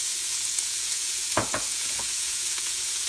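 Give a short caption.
Onions, peppers and garlic sizzling steadily in avocado oil in an Instant Pot's stainless inner pot on the sauté setting.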